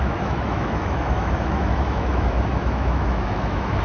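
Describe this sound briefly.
City street traffic.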